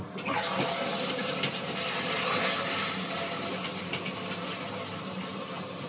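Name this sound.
toilet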